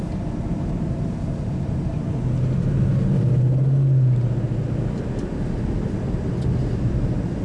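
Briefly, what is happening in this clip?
2011 Ford Mustang California Special's V8 engine under way, heard from inside the cabin.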